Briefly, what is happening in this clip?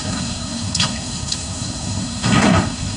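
A spoon stirring cumin seeds and dried red chillies in oil in a metal pan.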